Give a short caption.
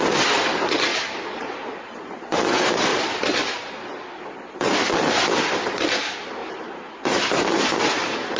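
Consumer multi-shot firework cake firing volleys of aerial shells.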